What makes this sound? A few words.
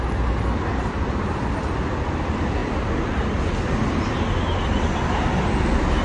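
road traffic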